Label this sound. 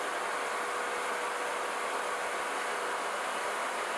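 vacuum cleaner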